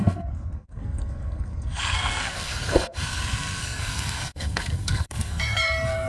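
Hot oil and spices sizzling in a metal cooking pot, with a ladle clicking against the pot while stirring. A short chime of several steady tones rings near the end.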